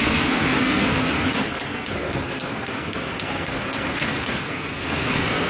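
Gas stove burner's igniter clicking about four times a second for about three seconds, over the steady sizzle of potatoes deep-frying in oil.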